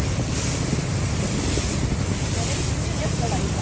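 Wind buffeting the microphone on a moving boat, over the steady running of the boat's motor and water rushing past the hull.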